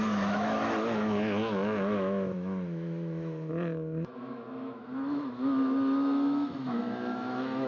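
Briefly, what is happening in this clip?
Peugeot 106 rally car engine revving hard through a run of tight corners, its pitch climbing and dropping with each gear change and lift.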